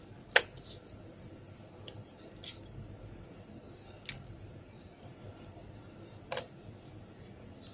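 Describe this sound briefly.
Five sharp plastic clicks and snaps from a Lenovo A6020 (K5) smartphone's back housing and frame as it is handled and pried apart by hand.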